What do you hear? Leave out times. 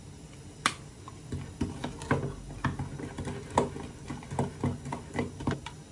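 A metal spoon and a wooden spatula stirring thick chili paste sauce in a glass cup, with many irregular clinks and taps against the glass.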